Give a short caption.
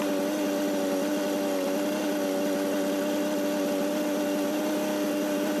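Triumph TR6 fuel-injected straight-six being started after reassembly: two short bursts of cranking.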